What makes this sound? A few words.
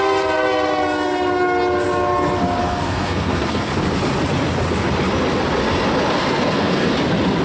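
freight train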